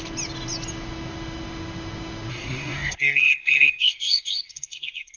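Small birds chirping, quick rising and falling calls, over a steady low room hum that cuts off about three seconds in; the chirps carry on alone after that and fade out near the end.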